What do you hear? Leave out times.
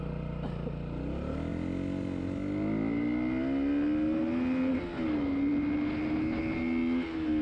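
Motorcycle engine pulling away and accelerating, its pitch rising through the lower gears.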